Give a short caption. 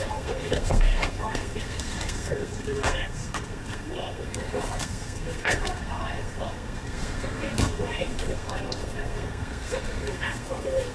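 Trading cards and plastic card holders being handled: scattered light clicks and taps, about seven over the stretch, with a faint voice underneath.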